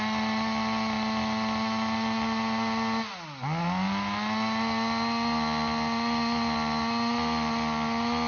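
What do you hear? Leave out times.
Top-handle two-stroke chainsaw running at high revs while cutting through birch, its engine note sagging and recovering repeatedly as the chain loads up in the cut.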